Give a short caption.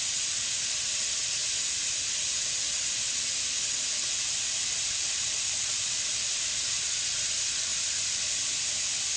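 A loud, steady hiss that runs on without a break or change in level.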